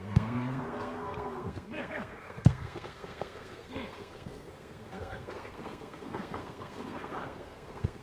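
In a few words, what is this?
cow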